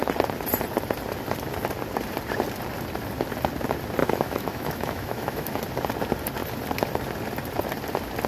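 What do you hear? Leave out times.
Heavy rain falling steadily, with many sharp drop hits on a tarp overhead.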